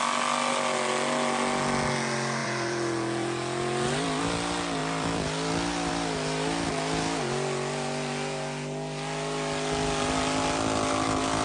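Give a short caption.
Mud bog truck's engine running hard at high revs under load in a deep mud pit.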